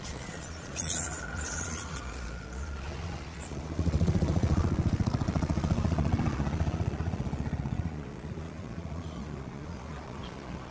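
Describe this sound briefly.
Motor traffic: a steady engine rumble.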